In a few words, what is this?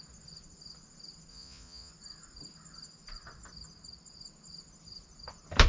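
insects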